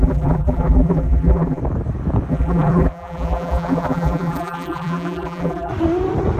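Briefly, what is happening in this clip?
Wind buffeting a phone microphone on a moving bicycle, a loud, rough rumble that rises and falls with the riding, over street traffic.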